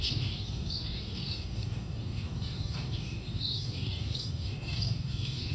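Small birds chirping on and off in short calls over a steady low rumble of open-air background noise.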